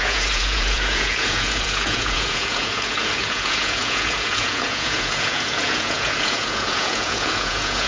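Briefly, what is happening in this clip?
Boneless chicken pieces sizzling in hot oil and fried ginger-garlic paste in a nonstick frying pan.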